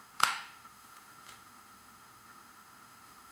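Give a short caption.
Plastic Blu-ray keep case snapped shut.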